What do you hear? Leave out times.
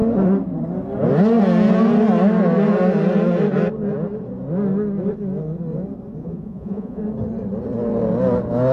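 Small 60cc two-stroke youth motocross bike engines revving hard. The pitch climbs and drops again and again as the riders work the throttle and shift through the gears.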